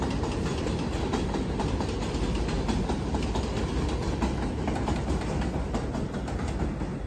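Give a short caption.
New York City Subway 6 train of R62A cars running on elevated steel track: a loud, steady rumble with wheels clacking over the rail joints.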